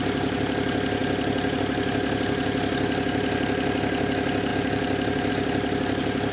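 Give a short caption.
Cummins ISX12 inline-six diesel engine running steadily on a test stand.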